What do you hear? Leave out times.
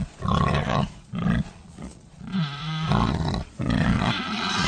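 Pigs grunting in runs broken by short pauses.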